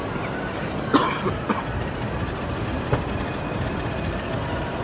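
Steady low rumble of background noise, with a sharp knock about a second in and two fainter clicks later.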